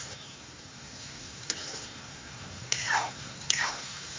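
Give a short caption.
Chopped green vegetables sizzling in a stainless-steel wok over a wood fire while a metal spatula stirs them.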